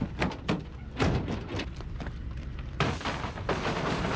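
Clicks and knocks of a Ford F-150 pickup's tailgate being unlatched and lowered, then, about three seconds in, a sudden sustained rattling scrape as a wire dog crate is slid across the plastic bed liner.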